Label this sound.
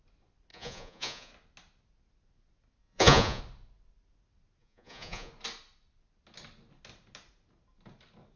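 door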